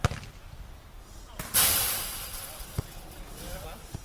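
A football being kicked on an artificial grass pitch: a sharp thud just after the start and another about three seconds in, with a short rush of noise between them. Faint shouts from players are heard.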